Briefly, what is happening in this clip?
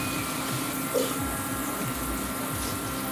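Avocado oil and shrimp sizzling steadily in a hot skillet.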